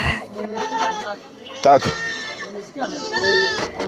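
Goats bleating, with two drawn-out, wavering calls in the second half, among people talking.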